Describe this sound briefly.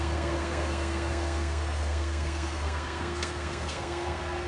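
Komatsu PC138US excavator's four-cylinder diesel engine and hydraulics running steadily under work, a low hum with a constant whine above it, as the machine digs and swings its boom.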